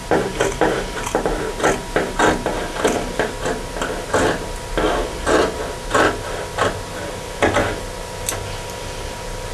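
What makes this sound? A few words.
scissors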